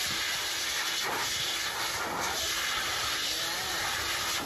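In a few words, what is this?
dog dryer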